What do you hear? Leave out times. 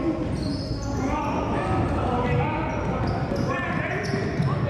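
Live game sound of a basketball being dribbled on a hardwood gym floor, the bounces echoing in a large hall, over indistinct voices of players and onlookers.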